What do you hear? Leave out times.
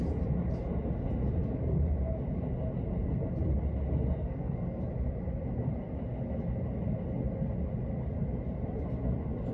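Running noise inside a carriage of the Haruka limited express train.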